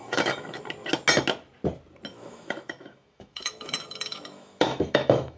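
Metal parts of a pellet extruder assembly, a steel barrel, stepper motor and aluminium mounting plate, clinking and knocking as they are pulled apart and handled, in a string of short knocks with a brief pause about three seconds in.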